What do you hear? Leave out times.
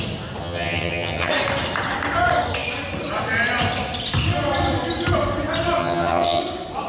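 Basketball dribbled and bouncing on a hardwood gym floor, with indistinct voices of players and spectators echoing in the hall.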